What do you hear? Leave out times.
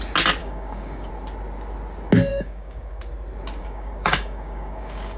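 A handful of sharp clicks and knocks from hands working a small radio kit board, a telegraph paddle key and its plug-in cables.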